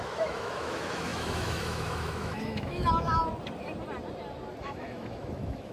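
Steady wind and road noise from riding in an open-sided passenger cart, with the sound changing about two and a half seconds in and a few brief voices heard then.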